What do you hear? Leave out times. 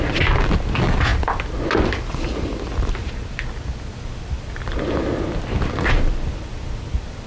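Scattered small clicks and taps from multimeter test leads and their probe tips being handled and fiddled with by hand.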